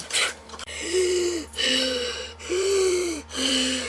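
A boy's voice making vocal sounds: a short falling groan at the start, then from about a second in a run of about five drawn-out, breathy sounds that alternate between a higher and a lower pitch.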